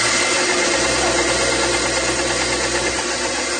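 WEN 3959 9-inch benchtop bandsaw running free with no wood being cut: a steady, kind of loud whir from the motor and blade, with a low hum under it, easing slightly near the end.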